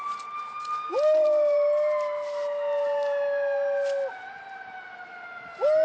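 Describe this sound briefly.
Fire truck siren that goes from a fast warbling yelp into a slow wail, rising and falling.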